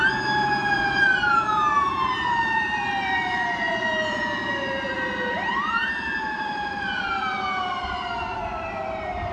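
Emergency-vehicle sirens wailing together. One siren winds up quickly, holds its high pitch, then winds slowly down over several seconds, twice, while other sirens overlap it with slowly falling tones.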